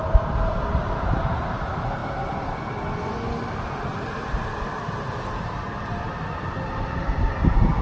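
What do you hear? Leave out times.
Walking ambience picked up by an action camera's microphone: a steady background murmur.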